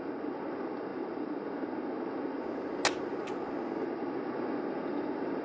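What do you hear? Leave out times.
Steady traffic noise.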